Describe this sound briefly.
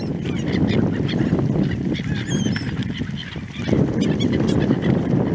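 A flock of mute swans feeding in shallow water: a dense jumble of low calls and splashing, with gulls' brief high cries now and then.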